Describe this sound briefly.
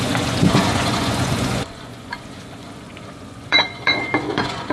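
Soup simmering in a pot on a gas burner, a steady bubbling hiss with occasional small knocks.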